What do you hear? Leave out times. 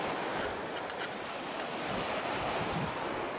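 Sea waves breaking and washing around rocks onto a sandy shore.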